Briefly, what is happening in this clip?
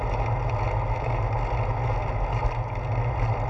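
Steady wind rush and road rumble on a handlebar-mounted GoPro Hero 4 as the bicycle rides along.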